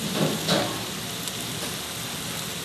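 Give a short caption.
Vegetables sizzling in oil in an aluminium pot, stirred with a wooden spatula that knocks and scrapes against the metal now and then.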